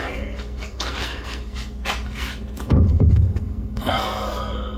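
Rustling and light clicks of handling, with one heavy thump about three seconds in and a short scrape about a second later.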